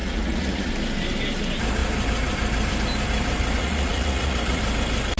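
Toyota Fortuner's engine idling, heard from inside the cabin as a steady low rumble that grows a little stronger about one and a half seconds in.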